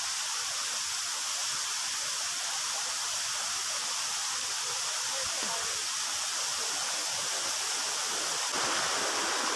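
Steady rush of water falling at a waterfall, a little louder near the end.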